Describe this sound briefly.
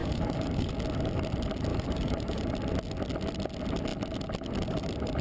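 Mountain bike rolling fast downhill on a gravel dirt road: a steady, loud rumble of the tyres on gravel and the rattle of the bike, mixed with wind on the camera microphone.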